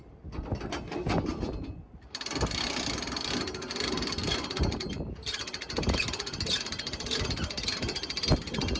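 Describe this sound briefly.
Cattle bawling.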